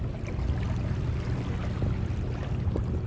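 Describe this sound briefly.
Water lapping and splashing against a boat's hull, in a few louder washes, over a steady low motor hum.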